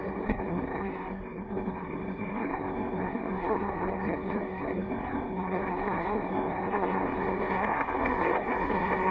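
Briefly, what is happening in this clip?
A large-scale model railway car rolling along its track, heard from inside the car as a steady rattling rumble.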